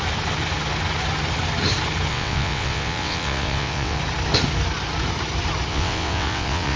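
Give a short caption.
Diesel engine of a hydra mobile crane working under load as it lifts an overturned truck, a steady low drone.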